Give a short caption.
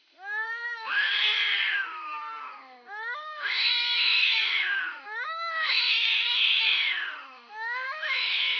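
Two domestic cats yowling at each other in a face-off: a string of long, drawn-out caterwauls, each rising and falling in pitch, with short pauses between them.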